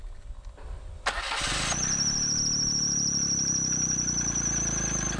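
John Deere Gator's inline three-cylinder DOHC engine turning over on a newly fitted starter, catching about one and a half seconds in and settling into a steady idle. A high, wavering squeal rides over the engine for about three seconds after it catches, then stops.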